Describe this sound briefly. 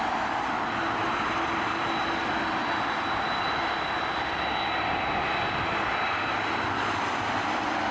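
Boeing 767-300ER's twin General Electric CF6 turbofans running at taxi power: a steady jet rumble and hiss.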